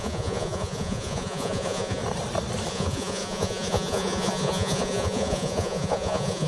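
Station underpass ambience: a steady low rumble with scattered footstep clicks on the hard floor.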